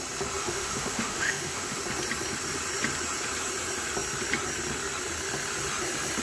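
KitchenAid tilt-head stand mixer starting up and running steadily, its beater mixing crumbly shortcrust pastry dough in the steel bowl, with a few light ticks.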